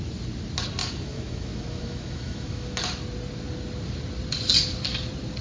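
Wooden popsicle sticks clicking lightly against each other and the tabletop as they are laid in place: a few short taps, about half a second in, near the middle and near the end, over a low steady room hum.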